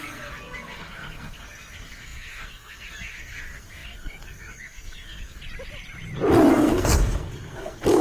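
Outdoor background with many short high chirps, broken by two loud rough rushing bursts, the first about six and a half seconds in and the second near the end.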